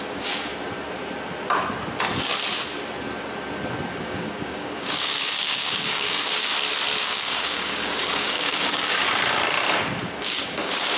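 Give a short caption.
Cordless electric ratchet with a 10 mm socket whirring in several bursts as it drives bolts home.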